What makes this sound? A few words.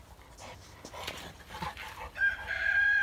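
rooster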